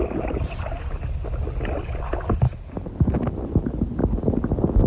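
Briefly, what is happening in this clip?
Kayak paddling: paddle splashing through the water.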